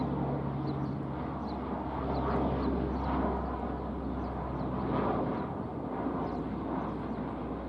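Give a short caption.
Propeller drone of a four-engine turboprop military transport plane of the C-130 Hercules type flying over, a steady low hum that swells and fades slowly.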